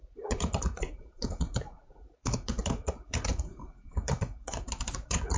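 Typing on a computer keyboard: quick runs of keystrokes, with a brief pause about two seconds in.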